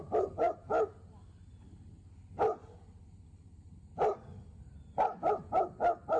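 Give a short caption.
A young boxer barking in volleys of several quick barks.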